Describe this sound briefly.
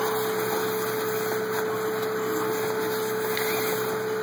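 A steady hum with faint rustling and handling noise of a cloth banner being unfolded and held up, with a few small ticks.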